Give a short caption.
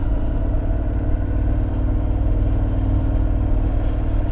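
Honda NC750X parallel-twin motorcycle engine running while riding, with wind and road noise.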